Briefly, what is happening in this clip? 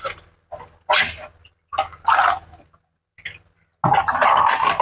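Tomato and mackerel tuna sauce bubbling and popping as it simmers in a wok, in irregular bursts with short pauses between.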